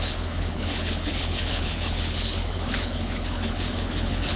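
Fine 400-grit sandpaper rubbed by hand over a sealed wooden drawer front in quick back-and-forth strokes, smoothing the dried sealer coat before the next coat goes on.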